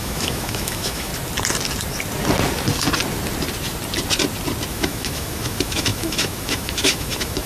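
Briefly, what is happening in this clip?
Blue masking tape being peeled slowly off watercolour paper: faint scattered crackles and ticks.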